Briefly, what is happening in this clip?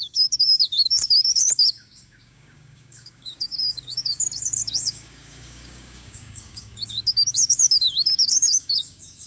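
Cikrak daun (a leaf warbler) singing in a cage.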